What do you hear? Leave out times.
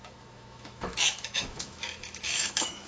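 Dishes and cutlery being handled at a table: scattered knocks.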